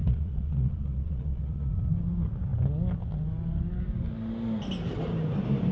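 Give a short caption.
About 600 hp rallycross Supercars, a Citroen DS3 RX and a Volkswagen Polo RX, passing under hard acceleration. The engine note climbs and drops again and again as they rev up and shift.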